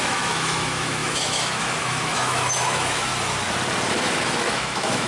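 A motor engine running steadily, with a low hum and a few short knocks and clicks over it.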